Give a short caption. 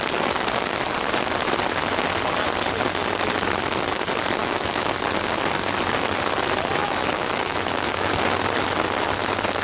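Steady rushing noise like rain falling on a surface.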